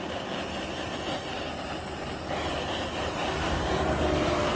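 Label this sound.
gas torch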